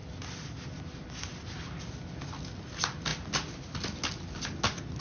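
A deck of tarot cards shuffled by hand: soft sliding at first, then a run of quick, crisp card snaps from about halfway.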